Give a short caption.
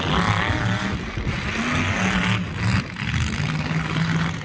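Engines of several battered compact pickup trucks revving hard and running loudly through upright exhaust pipes, rising and falling in pitch as they push through the mud.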